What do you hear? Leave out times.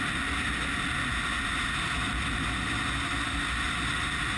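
Honda CB 250 RS single-cylinder four-stroke engine running under way, mixed with heavy wind rush over the microphone.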